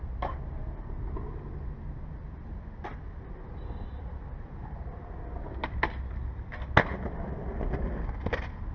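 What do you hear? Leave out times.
Skateboard at a concrete skatepark: about a dozen sharp clacks and slaps of the board on concrete and metal, scattered through.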